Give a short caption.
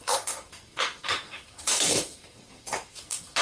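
Plastic bread wrapper crinkling as it is handled and opened, in short irregular crackles.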